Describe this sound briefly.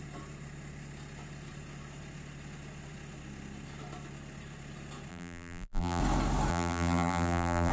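Heavy road-building machinery with diesel engines running steadily.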